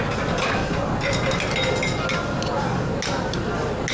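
Metal spades scraping and clinking on a frozen granite slab as ice cream with chocolate mix-ins is chopped and folded into it, with sharp, irregular clinks about every half second to second.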